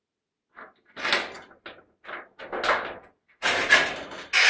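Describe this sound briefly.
A squeaky basement door being opened and closed: a series of short creaks from the hinges.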